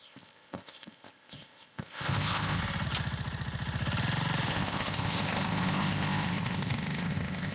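A motor engine running with a rapid pulsing beat; it starts suddenly about two seconds in, swells, then slowly fades.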